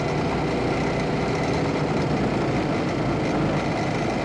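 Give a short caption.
Racing kart's small engine heard close up from on board, running hard throughout with its pitch rising and falling as it speeds up on the straights and slows for the corners.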